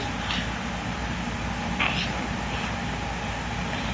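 Steady low rumble of handling noise on a handheld camera's microphone as the camera is moved about close to the subject, with two faint short sounds about half a second and two seconds in.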